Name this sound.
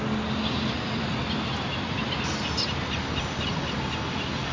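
animal call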